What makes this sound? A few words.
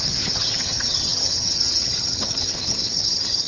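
insects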